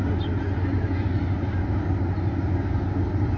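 Steady low engine rumble from a large cruise ship under way at slow speed.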